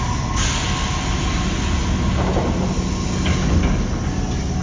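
Tobu 60000 series six-car electric train pulling in and slowing at the platform, with a steady motor hum. A sudden loud hiss comes in about half a second in and fades over the next couple of seconds.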